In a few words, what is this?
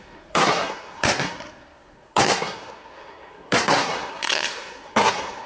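fireworks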